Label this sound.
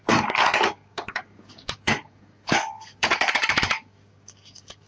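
keyboard switches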